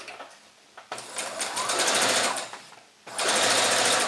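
Computerized electric sewing machine stitching white piping onto cotton fabric in two runs, the first building up over about a second, with a short pause between them. A few small clicks come just before the first run.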